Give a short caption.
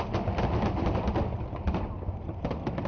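Aerial firework shells bursting in quick succession: a dense run of sharp bangs and crackles over a continuous low rumble, loud.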